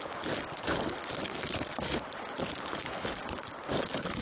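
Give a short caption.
Snowstorm wind gusting, with a dense crackling patter, likely precipitation striking the camera.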